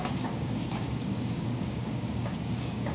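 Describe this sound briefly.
Classroom room tone: a steady low hum with a handful of faint, scattered clicks and ticks.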